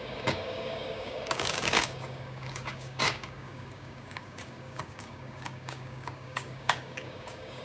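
Tarot cards being shuffled and handled: a quick run of riffling flicks about one and a half seconds in, then scattered card snaps and taps. A steady low hum runs underneath.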